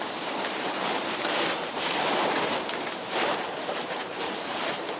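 Plastic tarpaulin rustling as it is pulled and tucked over a boat's cabin, swelling louder about two seconds in.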